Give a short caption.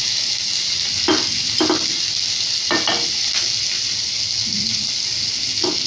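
Hot oil sizzling with a steady hiss in the cups of a cavity pan as fried fritters are lifted out.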